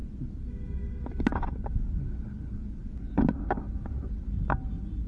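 Wind rumbling on an action camera's microphone behind the stumps, with a few sharp knocks. The loudest, about one and a half seconds in, is the cricket ball's impact as the delivery arrives.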